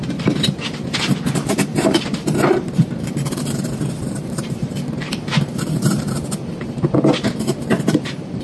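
Chef's knife slicing the rind off a half Charentais melon on a bamboo cutting board. Scattered short scraping cuts and taps of the blade on the board come in clusters, with a quieter stretch in the middle.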